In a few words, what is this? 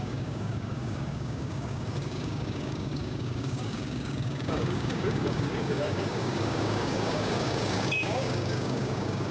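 quad bike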